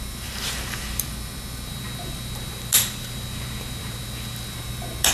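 Two sharp snips about two seconds apart as scissors cut through the surgical staple line of a lung specimen, over faint room tone.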